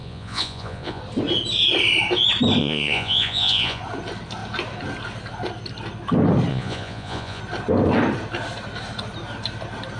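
Mouth sounds of someone eating rice and fish by hand: quiet chewing and small clicks, with three louder short mouth sounds a few seconds apart. A bird chirps in the background for about two seconds, starting about one and a half seconds in.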